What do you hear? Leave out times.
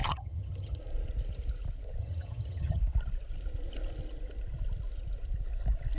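Seawater sloshing and gurgling around a camera moving between the surface and underwater, with a muffled rumble while it is submerged.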